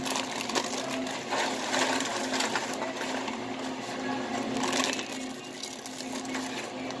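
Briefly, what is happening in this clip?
Plastic wrapping on a tray of tortilla chips crinkling and rustling as it is handled and unwrapped.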